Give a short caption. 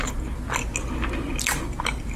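Close-miked chewing of a Freddi Dark Dolcetto chocolate-coated sponge mini cake.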